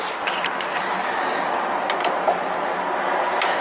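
Several light taps and clicks over a steady background hum, then a sharp metallic click near the end as a thumb presses the latch of a locked door's entry handle, which doesn't open.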